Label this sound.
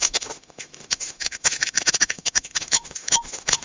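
metal pick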